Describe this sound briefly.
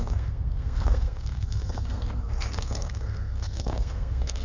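Footsteps walking over dry grass and fallen leaves on an earth embankment: a series of short, irregular steps.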